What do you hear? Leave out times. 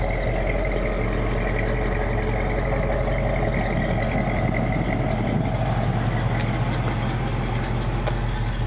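1966 Ford Mustang's 289 V8 idling steadily.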